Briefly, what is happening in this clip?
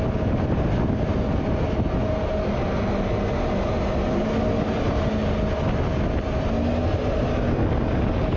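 Mini jet boat's 1053cc Yamaha four-stroke engine running steadily at speed, with water rushing along the aluminum hull. The engine note shifts slightly now and then.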